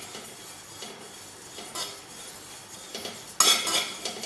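A spatula scraping and clinking against a kadhai as poha roasts in it. It is quiet at first, then louder, irregular scraping and clatter start about three and a half seconds in.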